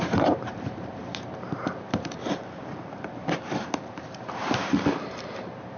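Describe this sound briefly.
Cardboard shipping box being handled and turned over: brief rustles, scrapes and light taps at irregular moments.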